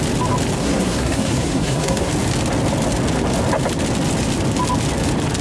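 Steady rain on a moving car, heard from inside the cabin, mixed with tyre and road noise on the wet road.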